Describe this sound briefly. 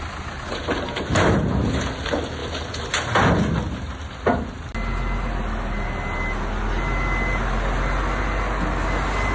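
Heavy earthmoving machine working.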